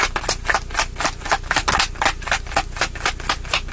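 Tarot deck being shuffled overhand in the hands: a quick, even run of card slaps, about six a second.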